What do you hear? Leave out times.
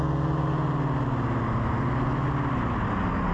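Small propeller aircraft engine running under wind rush. Its pitch drops, rises and falls again several times as the throttle is changed.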